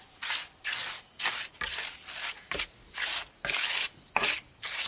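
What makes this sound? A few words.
hand sanding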